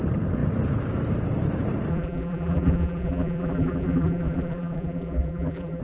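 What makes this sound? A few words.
motorcycle engine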